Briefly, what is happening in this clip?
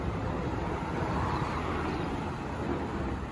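Steady traffic noise from cars passing on a multi-lane avenue.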